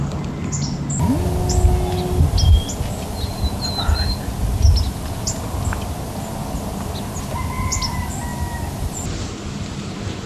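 Scattered bird calls: short chirps and whistles, with a few dull low thumps between about one and a half and four and a half seconds in.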